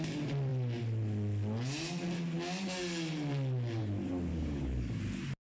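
Mitsubishi Xpander's four-cylinder engine revved repeatedly through a loud exhaust, its pitch rising and falling several times, until the sound cuts off suddenly near the end.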